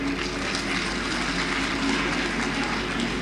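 Audience applause from a lecture-hall crowd, many hands clapping in a steady stream after a question has been put to the speaker.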